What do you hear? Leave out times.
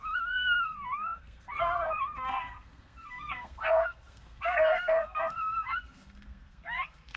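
Beagles baying on a rabbit hunt: a run of about eight loud, drawn-out pitched cries with short gaps, some bending up and down in pitch, the hounds giving tongue as they work a rabbit's scent.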